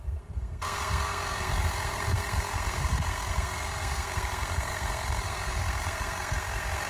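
Xiaomi Mijia portable electric air pump (Mi Air Pump 2) switching on about half a second in, then running steadily with an even, many-toned hum as it inflates a car tyre toward its preset pressure of 34.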